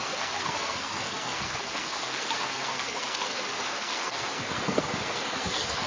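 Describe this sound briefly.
Small stream running steadily over rocks, a constant rush of water.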